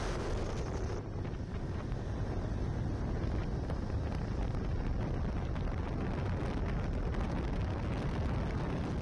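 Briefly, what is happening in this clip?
Heavy wind buffeting on the microphone of a motorcycle riding at highway speed, a steady low rumble with no clear engine note.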